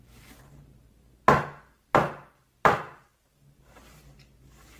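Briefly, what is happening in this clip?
A metal baking sheet of piped macaron shells rapped down on a granite countertop.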